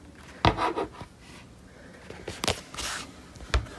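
Light handling noise from a plastic toy dinosaur and a paper picture book: a few soft knocks, with faint rubbing between them.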